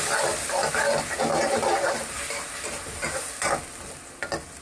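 Tomato puree being stirred and fried in hot oil with onion masala in a kadhai: repeated spoon-scraping strokes over a sizzle, with two sharp knocks near the end as the sound dies down.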